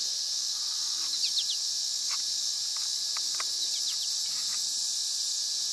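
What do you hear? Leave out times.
Crickets chirring steadily, with a few faint clicks.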